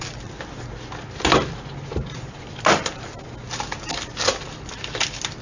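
Clear plastic wrapping crinkling and rustling as hands pull it off a trading-card box. Two sharp crackles stand out, the louder about two and a half seconds in, with lighter rustles after.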